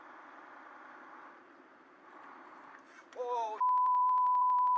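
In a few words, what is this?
bleep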